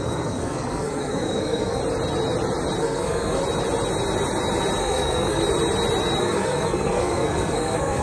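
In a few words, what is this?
jet engine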